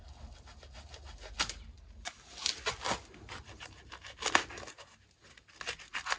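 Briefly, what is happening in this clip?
Protective plastic and foam packaging being pulled and stripped off a new electric scooter: irregular rustling and tearing with scattered small clicks.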